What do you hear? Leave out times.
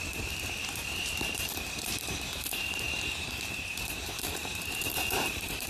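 Wood fire crackling faintly in a metal brazier, with scattered sharp pops.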